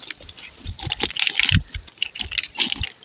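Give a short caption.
Hands working mullet loose from a nylon cast net on wet mud: scattered clicks, crunches and soft squelches of net mesh, fish and mud.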